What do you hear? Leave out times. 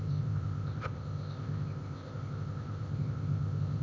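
Steady low electrical hum with a faint higher tone, picked up inside a nest box. Faint, high, short cheeps from the nestling tits come and go over it.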